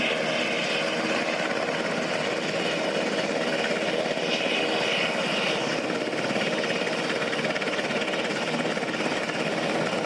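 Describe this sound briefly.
UH-60 Black Hawk helicopter running, its rotor and twin turbine engines making a loud, steady din.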